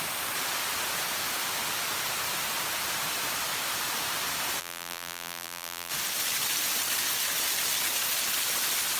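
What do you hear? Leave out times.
Waterfall water rushing and splashing down a sloping rock slab.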